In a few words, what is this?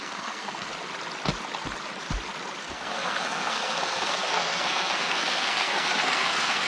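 stream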